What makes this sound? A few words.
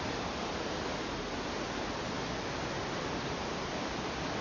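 noise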